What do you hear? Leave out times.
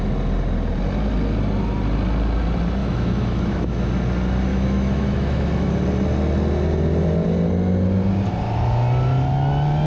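Honda CBR1000RR-R SP's inline-four engine heard from on board, pulling away from a standstill and accelerating through the gears. The note starts low and steady.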